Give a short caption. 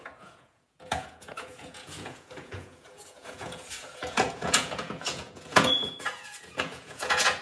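Better Living TRIO shower dispenser being worked onto its wall mounting piece by hand: a run of irregular clicks, knocks and scrapes.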